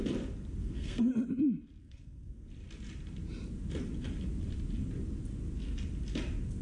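Knocks and handling noise from a front-loading washing machine's plastic tub and metal frame being worked on by hand, over a steady low rumble. A brief, loud wavering tone comes about a second in.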